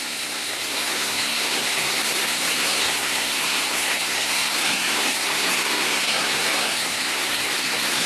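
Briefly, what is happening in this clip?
Heavy hail and rain pelting down in a storm, a loud, steady, dense din with no let-up.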